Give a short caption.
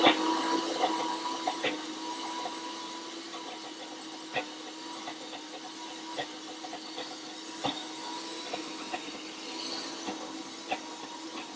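Nutri Ninja high-speed blender motor running steadily through a thick cashew hummus mixture.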